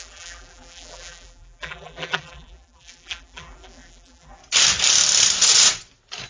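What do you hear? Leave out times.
Rapid metallic rattling and clatter from tools at work on a car's front suspension strut and coil spring held in a bench vice. It comes in loud bursts.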